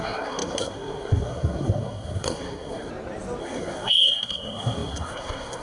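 A referee's whistle blows once, short and sharp, about three and a half seconds in, restarting the wrestling bout. Before it come a few scattered knocks and thuds.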